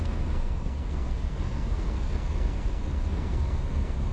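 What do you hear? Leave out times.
Car driving on a wet dirt road, heard from inside the cabin: a steady low rumble of engine and tyres.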